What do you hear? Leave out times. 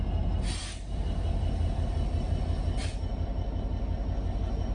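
Class 66 diesel locomotive pulling away with a passenger train: its engine runs with a deep, loud drone while a whine climbs steadily in pitch as the train gathers speed.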